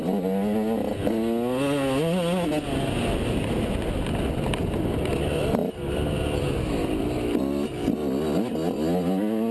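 Yamaha YZ125 two-stroke single-cylinder engine heard from on board the bike, revving hard and climbing up through the revs several times as it is ridden through the gears, with a brief throttle cut about five and a half seconds in.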